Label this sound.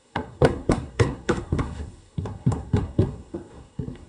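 hammer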